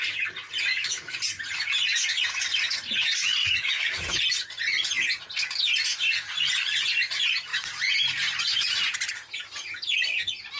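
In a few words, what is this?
parakeet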